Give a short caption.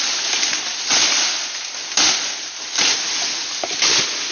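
Grass being cut by hand with a sickle.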